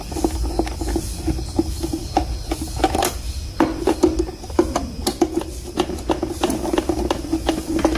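Irregular small clicks and taps of fingers and parts against the opened plastic housing of a blender's motor base, over a faint steady hum; the sharpest click comes about four seconds in.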